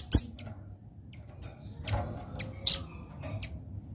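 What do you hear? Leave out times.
Velvet-fronted nuthatch calling.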